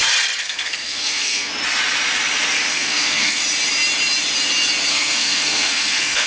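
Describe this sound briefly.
Pneumatic sheet-metal shear working.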